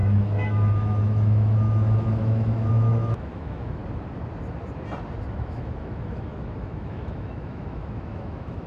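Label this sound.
traffic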